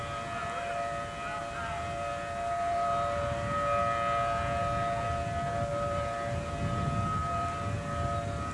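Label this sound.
siren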